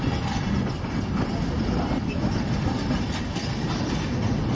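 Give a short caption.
Intermodal freight train of loaded container and swap-body wagons rolling past close by at low speed: a steady, loud rumble of steel wheels on the rails.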